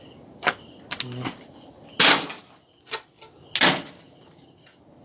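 Hand hoes striking and scraping dry soil in several sharp, irregular knocks, the loudest about two and three and a half seconds in, over a steady high trill of crickets.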